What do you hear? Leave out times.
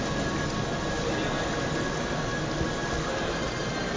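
Steady background noise of a busy indoor swimming pool hall.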